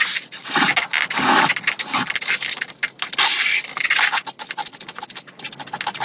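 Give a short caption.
A person slurping and eating instant ramen noodles with chopsticks: several noisy slurps, with small clicks and scrapes in between.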